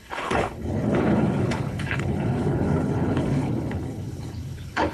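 Sliding side door of a Pleasure-Way Plateau camper van unlatching with a sharp click, then rumbling along its track for a few seconds as it is pushed open, with a couple of clicks near the end.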